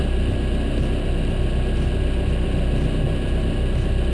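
Boat engine running steadily, a low even drone with a hiss of wind and water over it, heard from on board while the boat trolls slowly with a rod out.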